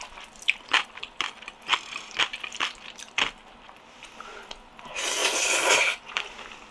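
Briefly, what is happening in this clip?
Close-miked eating of jajang noodles and sauce.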